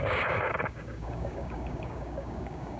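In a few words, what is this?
salt grinder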